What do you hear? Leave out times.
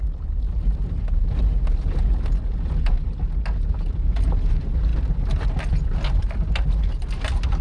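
A Chevrolet heard from inside its cab as it creeps along a muddy off-road trail: a steady low engine and tyre rumble, with frequent rattling and clicking from loose things in the cab.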